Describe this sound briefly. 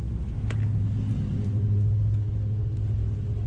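A motor running with a steady low hum, typical of an air compressor inflating a tubeless tyre, with a few short clicks and rattles on top.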